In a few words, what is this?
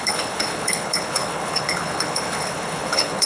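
spoon and bowl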